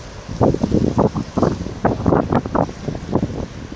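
Wind buffeting the microphone in irregular gusts, a rapid run of rough blasts that starts about half a second in and eases near the end.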